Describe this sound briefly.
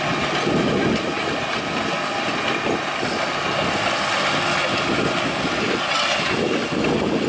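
John Deere 8R tractor's six-cylinder diesel engine running steadily under load as it passes, pulling a planter across the field.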